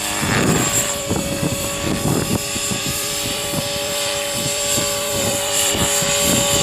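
Align T-Rex 500 electric RC helicopter in flight, with a steady high whine from its motor and rotors, while wind gusts buffet the microphone. Near the end the whine cuts off and wind buffeting takes over.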